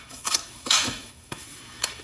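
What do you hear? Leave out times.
Metal clicks and clinks of an aftermarket motorcycle footpeg and its pivot pin being handled and fitted to the bike's footpeg mount, without the return spring.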